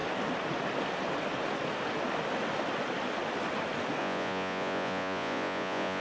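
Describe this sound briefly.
Steady rush of a shallow river riffle running over a gravel bar.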